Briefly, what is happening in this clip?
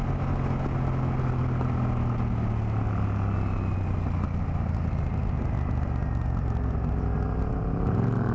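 Yamaha MT-07's parallel-twin engine through an Akrapovic 2-into-1 carbon exhaust, pulling hard up through the gears: the pitch rises in repeated sweeps and drops back at each shift.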